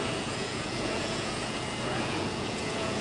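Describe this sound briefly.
Automatic CNC fabric cutting machine running, with the steady drone of the two vacuum blowers that hold the fabric down on the cutting table, and a faint whine that wavers at times.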